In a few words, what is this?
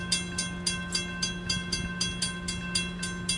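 crossing bell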